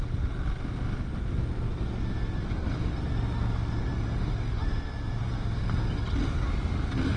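Royal Enfield Shotgun 650's 648 cc parallel-twin engine running steadily as the motorcycle rides along, mixed with wind rushing over the on-bike microphone.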